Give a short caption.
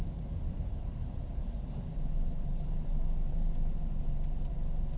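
Car engine idling with a low, even rumble.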